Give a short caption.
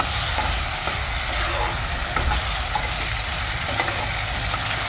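Sliced onion and chopped tomato sizzling in mustard oil in a wok while being stirred with a steel spoon, with light clicks of the spoon against the pan.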